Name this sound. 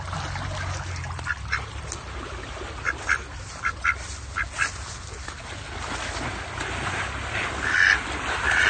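duck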